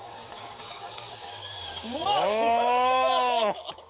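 A man's drawn-out exclamation of "ooh", starting about two seconds in: it glides up, holds for about a second and a half, and breaks off, over a faint steady background.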